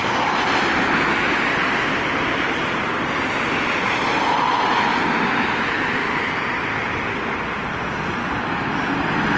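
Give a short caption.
Fire service command truck (ELW 2) driving out with steady engine and road noise.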